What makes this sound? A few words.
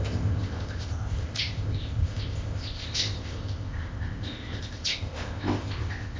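bird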